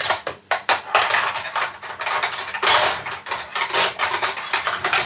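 Kitchen utensils clattering and scraping against dishware in a rapid, irregular run of clicks and scrapes.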